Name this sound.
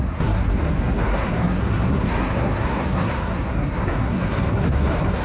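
water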